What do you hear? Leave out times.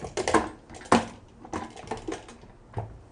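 Aluminium stovetop pressure cooker lid being set on the pot and twisted shut by its handle: a run of irregular light metal clicks and scrapes.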